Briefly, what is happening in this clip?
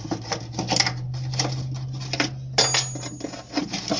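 Socket wrench clicking and metal tools knocking as the nuts holding a riding mower's starter solenoid are undone, with scattered handling clatter throughout.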